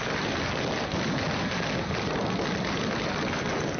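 Fireworks crackling and hissing densely and continuously, with many small reports packed close together at a steady, loud level.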